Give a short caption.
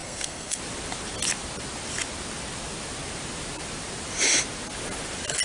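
A Mora knife whittling a wooden stick: short, sharp cutting strokes.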